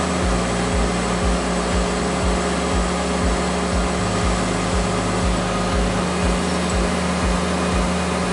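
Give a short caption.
Steady machine hum of a CNC vertical milling machine standing by, with a constant low tone under an even hiss.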